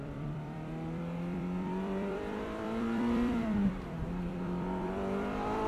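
Car engine accelerating, its pitch climbing steadily, dropping back about three and a half seconds in at a gear change, then climbing again.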